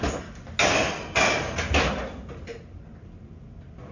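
Oven door being opened, a metal springform pan set onto the oven rack, and the door shut: a handful of metallic clanks and knocks over the first two to three seconds, the longest about a second in.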